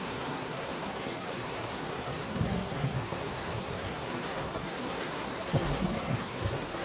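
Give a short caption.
Steady heavy rain falling, with low rumbles of distant thunder swelling up several times.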